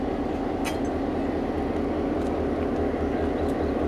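A diesel locomotive's engine idling: a steady low rumble with a regular pulse, and a single short click about a second in.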